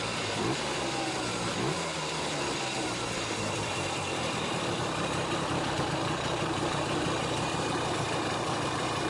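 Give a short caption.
Simson S51 Enduro's two-stroke single-cylinder engine running, heard close up.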